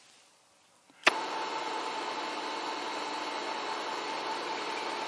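Milling machine switched on with a sharp click about half a second in, then its spindle motor running steadily with a whine, turning a small chamfering bit.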